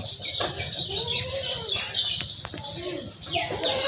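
Small birds chirping in a fast run of short, high notes, densest in the first two seconds and picking up again near the end.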